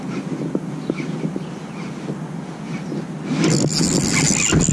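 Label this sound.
fishing reel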